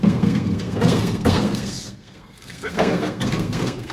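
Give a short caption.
Metal rolling tool cart pushed over paving stones, its tools rattling in noisy stretches, with voices mixed in.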